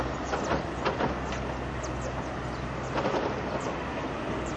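Distant Boeing 737-200 on landing approach: a steady, fairly quiet rush of its Pratt & Whitney JT8D turbofan engines, with many short high chirps falling in pitch and a few sharp clicks over it.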